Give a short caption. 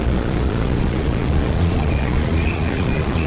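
Outdoor ambience.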